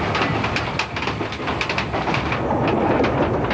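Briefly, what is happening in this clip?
Train pulling out and running along the track.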